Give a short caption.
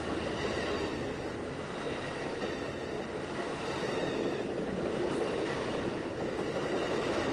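Amtrak Auto Train's lead GE Genesis diesel locomotive sounds its horn in three short blasts in quick succession.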